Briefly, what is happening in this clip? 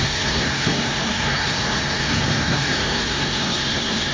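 Steady hissing machine noise of a six-nozzle filling machine for 25-litre jerrycans running, with a faint hum under it.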